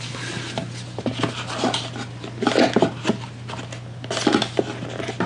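Cardboard tuck case of a playing-card deck being pushed into a too-tight slot of a lined box: scattered scuffs and taps, with sharper knocks about halfway through and again near the end. The fit is so tight that the tuck case is crushed going in.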